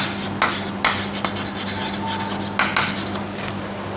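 Chalk writing on a chalkboard: a string of short, sharp taps and brief scratches, clustered in the first second and again about three seconds in, over a faint steady hum.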